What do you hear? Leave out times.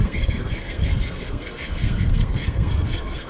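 Wind buffeting the microphone, with the whirr of a spinning fishing reel being cranked to retrieve line.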